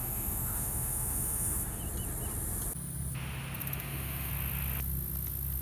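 Outdoor garden ambience: insects such as crickets trilling steadily at a high pitch over a low background rumble.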